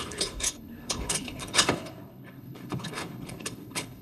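Stainless steel exhaust pipes and a V-band clamp clinking against each other as the pipe joint is seated and the clamp fitted: a run of sharp, irregular metal-on-metal clinks.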